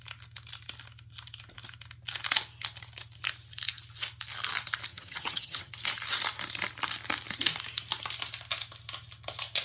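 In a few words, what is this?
foil wrapper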